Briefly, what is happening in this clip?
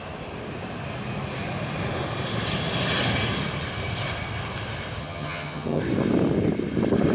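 Citilink Airbus A320-family jet on its takeoff roll.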